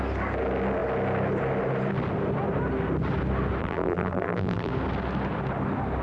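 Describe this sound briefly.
Gunfire and explosions during a building assault.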